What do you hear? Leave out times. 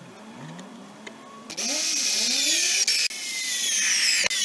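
Cordless drill-driver driving screws through an MDF board into the bed of a CNC machine.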